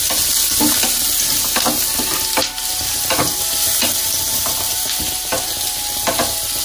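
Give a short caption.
Chopped vegetables frying in butter in a non-stick grill pan, a steady sizzle, while a wooden spatula stirs them with irregular scrapes and taps against the pan.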